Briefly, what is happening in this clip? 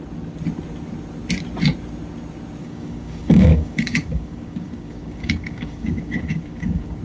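Scattered clicks and knocks from the Hemmotop 54-inch phone tripod's head as a part is fitted and screwed onto it by hand.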